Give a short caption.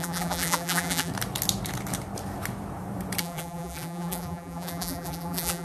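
Crackling and crinkling of foil Pokémon booster-pack wrappers being handled and slit open with a hobby knife, with playing cards shuffled in the hand, in many short irregular rustles and clicks. A steady low hum runs underneath.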